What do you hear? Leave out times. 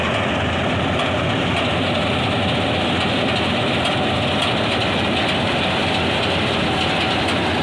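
Combine harvester at work cutting rice, its engine and machinery making a steady, loud mechanical din.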